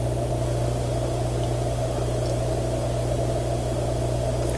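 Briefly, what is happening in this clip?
Room tone: a steady low hum with no other sound.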